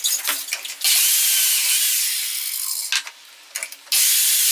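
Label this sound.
workshop tools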